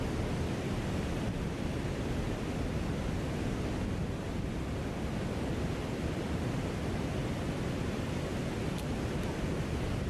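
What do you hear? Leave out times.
Steady rushing of river water over falls and rapids, an even roar with no breaks.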